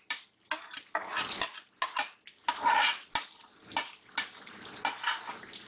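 Steel spatula tapping and scraping against a kadai as a wet onion-tomato-cashew paste is knocked off into hot oil and stirred in. The oil sizzles under a string of sharp, irregular taps.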